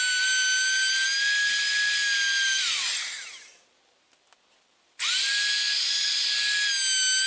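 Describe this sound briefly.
Ryobi full-size router with a flush-trim bearing bit running at a steady high whine while trimming a laminate edge.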